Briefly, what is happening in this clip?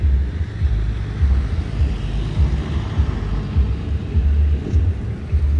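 Street traffic noise.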